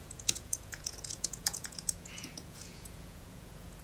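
Typing on a computer keyboard: a quick, faint run of key clicks that stops about two seconds in.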